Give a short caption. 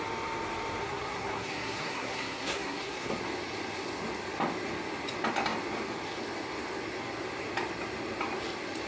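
Propane gas forge burning with a steady rush, with a few sharp metallic clanks of the blade and tongs against the forge.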